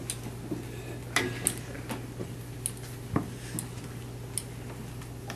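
Scattered light clicks and taps from markers and dry-erase boards being handled at classroom desks and an easel whiteboard, irregular and a few per second at most, over a steady low hum.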